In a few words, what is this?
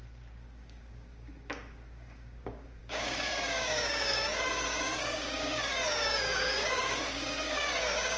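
cordless drill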